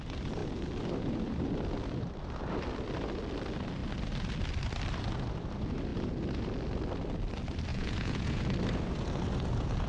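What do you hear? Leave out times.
Wind buffeting a head-mounted camera's microphone during a parachute canopy flight, a loud low rumble that swells and eases in gusts.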